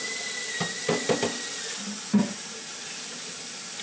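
Tap water running into a kitchen sink, with a thin steady whine that fades out about two seconds in. Several knocks and clunks come between about one and two and a half seconds in, the last of them the loudest.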